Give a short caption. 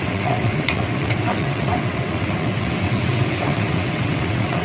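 Spice paste frying in oil in a wok, with a steady sizzle and a few light knocks of a wooden spatula against the pan as it is stirred.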